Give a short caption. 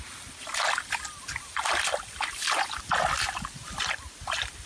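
Splashing in shallow muddy water as a person wades barefoot through grass and feels about with his hands: about six uneven splashes.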